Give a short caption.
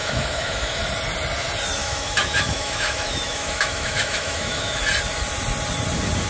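Handheld craft heat gun running steadily, its fan blowing hot air with a steady whine, aimed at fabric flower petals.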